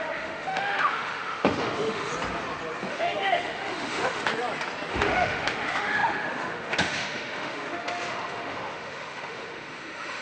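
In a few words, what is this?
hockey crowd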